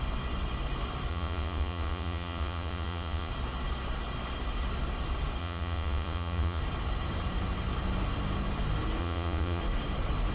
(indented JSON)
{
  "title": "Austin, Brazos Street, Gas pipe",
  "date": "2011-11-11 19:06:00",
  "description": "USA, Texas, Austin, Gas, Pipe, Binaural",
  "latitude": "30.27",
  "longitude": "-97.74",
  "altitude": "163",
  "timezone": "America/Chicago"
}